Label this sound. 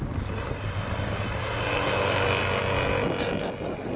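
engine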